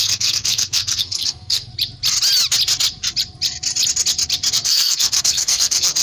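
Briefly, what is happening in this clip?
Bird-lure recording of many small birds chirping and calling together: a dense, high-pitched chatter of short notes that rise and fall, with only brief breaks.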